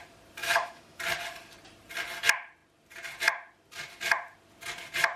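Kitchen knife chopping onion on a cutting board: separate, unevenly spaced cuts, roughly one to two a second, each a short sharp tap of the blade on the board.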